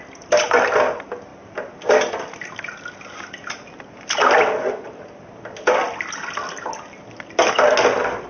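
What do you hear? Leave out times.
Wire fryer basket of metal and plastic parts being sloshed up and down in cleaning liquid in a parts washer made from a deep fat fryer.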